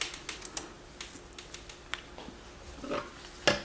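Handling noise on a workbench: scattered light clicks and taps as equipment is moved and set in place, with one sharper knock a little before the end.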